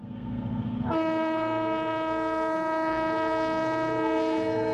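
Diesel locomotive of the Turkish Eastern Express: a low rumble of the running train, then about a second in the horn sounds one long, steady blast, several tones at once, held for about four seconds.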